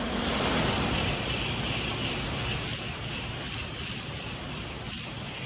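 Shinkansen bullet train running through a station at high speed without stopping: a loud, steady rush of air and wheel noise. It is loudest about a second in and eases off slowly as the cars sweep past.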